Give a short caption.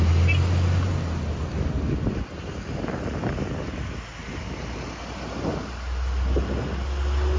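Riding at the open window of a moving city bus: steady road and wind noise.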